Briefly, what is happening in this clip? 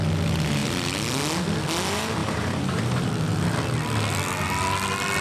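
Several demolition derby car engines revving and dropping in pitch, overlapping one another.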